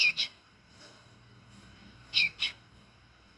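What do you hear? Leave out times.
Nestling bird calling.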